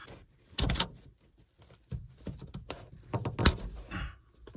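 A trim tool prying at the small plastic trim cover over a car's sun visor mount: a series of plastic clicks, taps and scrapes, the sharpest about a second in and again at about three and a half seconds.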